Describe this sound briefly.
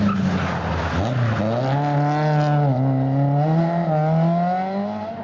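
Several rally cars in turn, the first a BMW E30 and the last a SEAT León, driven hard through corners. Engine pitch climbs through each gear and drops sharply at each shift or lift, over and over.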